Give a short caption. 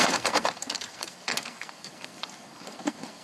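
Two horses working at a block of ice in a plastic paddling pool with their muzzles: irregular scrapes, crunches and knocks of ice against the plastic, with a few louder noisy bursts.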